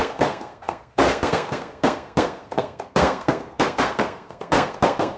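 Firecrackers going off in a rapid, irregular run of sharp bangs, about three or four a second, each fading quickly; the run stops near the end.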